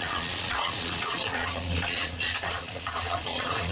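Granite stone pestle pounding and grinding a wet onion-and-spice mixture in a stone mortar: repeated crunching and scraping of stone on stone through the mash.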